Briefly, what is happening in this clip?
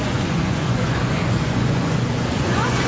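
Steady roadside din: a continuous low traffic rumble with faint voices mixed in.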